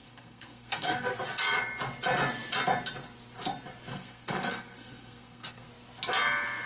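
Hand-held saw set squeezed onto a pruning saw's teeth one tooth at a time to set them: a string of about eight or nine sharp metallic clicks at uneven intervals. The steel saw plate rings briefly after some of them, longest after the click near the end.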